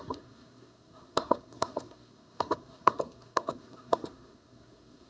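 Keypad buttons on a RigExpert AA-30 antenna analyzer being pressed to enter a frequency: a series of short clicks, mostly in pairs, spread through the first four seconds or so.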